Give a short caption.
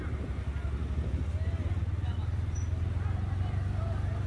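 Busy street market.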